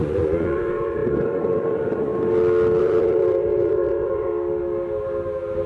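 Pennsylvania Railroad three-chime steam whistle on steam locomotive Western Maryland 1309 blowing one long blast: a three-note chord that comes up slightly in pitch as the steam builds in the first half-second, then holds steady.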